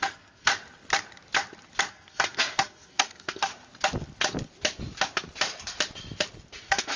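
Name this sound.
axe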